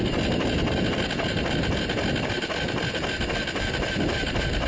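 Honda XR 250 Tornado's air-cooled single-cylinder engine idling steadily, with a rapid even ticking and a steady whine, after the engine had been swamped with water.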